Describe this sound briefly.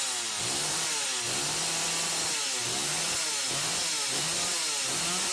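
McCulloch Super Pro 80 chainsaw's two-stroke engine running after a top-end rebuild with a new piston, first settling and running steadily.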